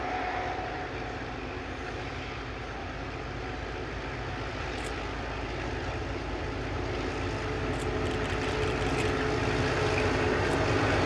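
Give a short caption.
Diesel freight locomotives with EMD and ALCO engines working hard as a loaded grain train climbs a grade.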